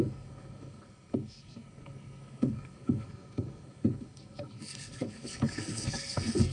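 Small waves slapping against the plastic hull of a Hobie Outback kayak: irregular low knocks about every half second. A steady high hiss joins them about four and a half seconds in.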